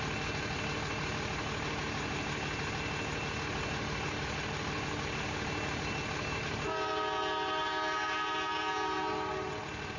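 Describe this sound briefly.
CN diesel freight locomotive sounding its multi-note air horn.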